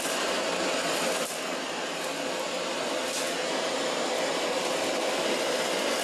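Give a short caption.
High-output butane culinary torch (BBT-1 torch head) burning with a steady hiss as it sears the skin of a pork roast.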